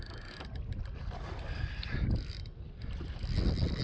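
Wind buffeting the microphone over water lapping against a canoe, with a few clicks from a Penn spinning reel as a hooked shark is fought.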